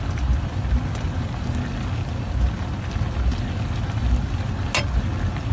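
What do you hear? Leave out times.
Eggplant and pork with soy sauce simmering steadily in an aluminium wok.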